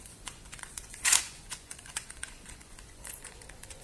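Plastic clicking and clacking of a QJ Super Square-1 puzzle's layers being turned by hand: a scatter of small clicks with one louder rattling turn about a second in.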